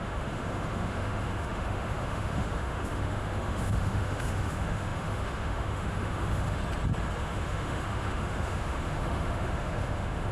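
Steady outdoor background rumble and hiss, with two brief knocks about three and a half and six and a half seconds in.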